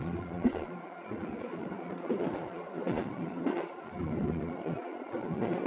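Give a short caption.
Keio Line commuter train running along the track: a steady running noise with a few sharp clacks from the wheels over the rails.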